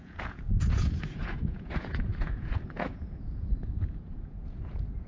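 Footsteps of a person walking down a paved, gritty trail, irregular scuffing steps, the loudest about half a second in.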